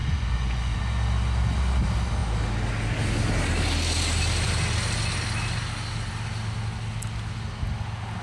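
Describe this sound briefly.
Claas tractor's diesel engine running steadily under load while pulling a trailed mower through grass: a continuous low drone.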